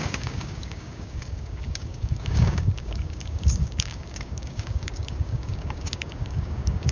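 Female red-winged blackbirds pecking and cracking seed in a stone feeder basin: irregular light clicks and taps. A brief flutter of wings comes about two and a half seconds in, and a short high chip a little later.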